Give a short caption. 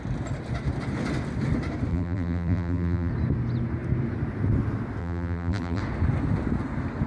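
Low, uneven outdoor rumble of vehicle noise.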